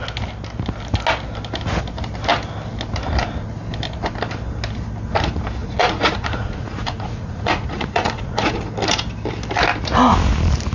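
Hand screwdriver taking small screws out of an opened computer keyboard, with scattered small clicks and taps of the tool, screws and casing.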